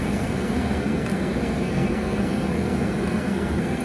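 Steady rumble and hiss of an automated tunnel car wash's machinery, heard from inside the car as it is pulled through the wash.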